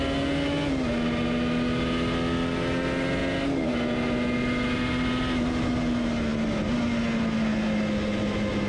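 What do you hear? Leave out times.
Yamaha TZR250 1KT two-stroke parallel-twin engine pulling hard on track, heard from the rider's seat over rushing wind. The revs hold high and steady for long stretches, and a few times climb and drop sharply as the rider changes gear.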